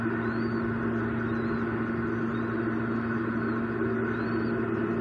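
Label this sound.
eaglet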